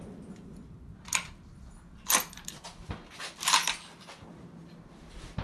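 Bolt of a Savage AXIS II .223 bolt-action rifle being cycled between shots: a string of sharp metallic clicks and clacks as the bolt is lifted, drawn back to eject the spent case, then pushed forward and locked on a fresh round.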